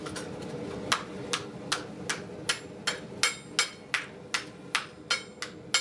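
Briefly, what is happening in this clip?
Blacksmith's hand hammer with a rounded face striking a red-hot metal frying-pan blank held in tongs over a round block, shaping the pan.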